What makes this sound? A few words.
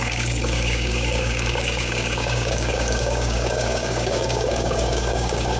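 pouring water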